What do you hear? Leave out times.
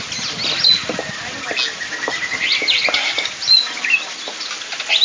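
Superb starling singing: a long, rambling run of chirps, squeaky whistles and chatter.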